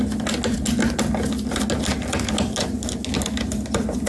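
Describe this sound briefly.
Light, irregular clicks and taps of a security Torx driver working out the screws that hold the plastic audio-control switch panel onto a steering wheel, over a faint steady hum.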